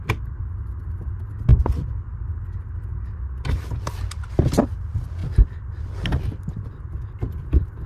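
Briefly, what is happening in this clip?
Scattered clicks and knocks from hands handling a plastic valve body, a marker pen and copper pipework and fittings, over a steady low hum.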